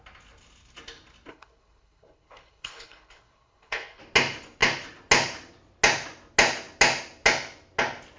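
Ratcheting wrench turning a muffler bracket bolt: a few faint clicks, then from about halfway a steady run of sharp ratchet clicks, about two a second.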